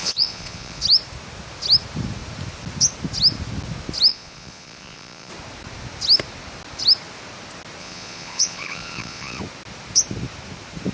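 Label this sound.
sunbird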